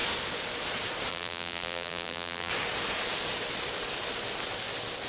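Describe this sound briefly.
Beef steak slices and garlic cloves sizzling on a hot ribbed grill pan: a steady frying hiss.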